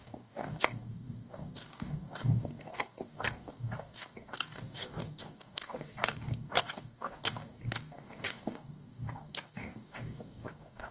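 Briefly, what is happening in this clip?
Close-miked chewing of spicy noodles and boiled egg.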